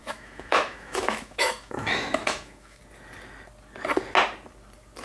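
Kitchen knife cutting Brussels sprouts in half on a plastic chopping board: several sharp, irregular knocks of the blade hitting the board, the loudest about four seconds in, with softer rustling of sprout leaves between.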